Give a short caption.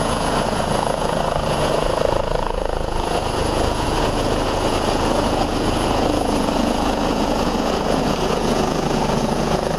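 Sécurité Civile Eurocopter EC145 rescue helicopter lifting off, passing overhead and climbing away: rotor chop over a steady high turbine whine.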